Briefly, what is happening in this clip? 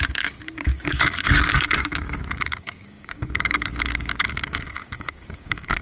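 Muffled underwater water noise picked up by a submerged camera, swelling and easing unevenly, with many sharp clicks and knocks from the camera rig and the bait line.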